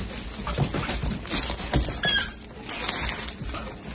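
A small dog's claws tapping and pattering on a wood-laminate floor as it trots. About two seconds in comes one short, high squeak from the squeaky toy in its mouth.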